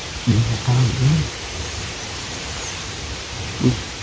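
A man's voice saying a short phrase about half a second in and a brief word near the end, over steady outdoor background noise.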